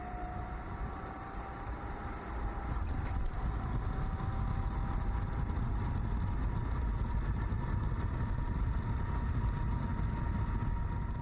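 Racing kart engine running at high revs, heard from onboard the kart. Its pitch dips slightly at first, then climbs slowly as the kart drives on, and the sound fades out near the end.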